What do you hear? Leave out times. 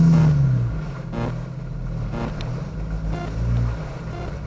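Jeep engine running low and steady at crawling speed over a rocky trail, with scattered knocks and clunks.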